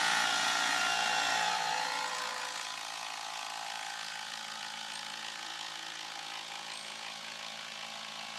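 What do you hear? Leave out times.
Makita DTD153Z 18V impact driver hammering a long thin screw into wood: a rapid, continuous clatter of impacts over the motor. The impact driver is straining, needing a long time to sink the long screw.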